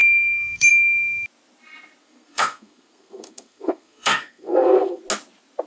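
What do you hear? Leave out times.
Small steel neodymium magnet balls clicking and clacking sharply as blocks of them snap together, with longer rattling scrapes as the packed rows shift and slide.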